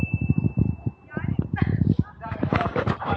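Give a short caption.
Footsteps on stone and rubble with camera handling knocks, a steady run of irregular steps and thumps.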